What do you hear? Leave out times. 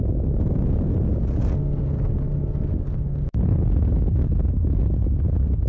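Heavy wind rumble on the microphone while a small boat runs under motor, a loud steady low roar.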